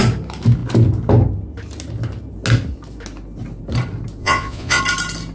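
Plastic push-pins of a CPU cooler being pressed into the motherboard's mounting holes: a series of sharp clicks and knocks, with a brief ringing click near the end. The clicks are the pins latching, the sign that the cooler is locked down onto the CPU.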